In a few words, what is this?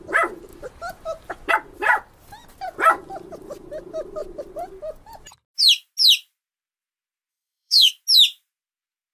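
dog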